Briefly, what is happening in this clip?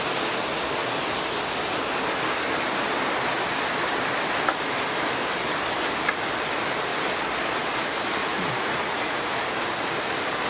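Heavy rain falling steadily, a continuous even hiss.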